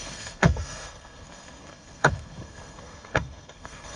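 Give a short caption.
Rocks being set down on the rocky floor of a tree hollow.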